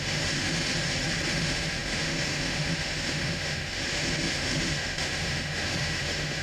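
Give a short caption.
Triumph Rocket III motorcycle's engine running steadily at cruising speed, under a constant rush of wind on the microphone.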